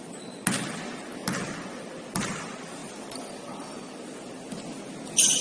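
Basketball dribbled on a hardwood gym floor: three echoing bounces a little under a second apart, then a louder burst of higher-pitched court noise near the end.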